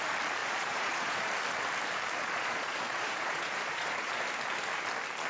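Studio audience applauding, starting to die down near the end.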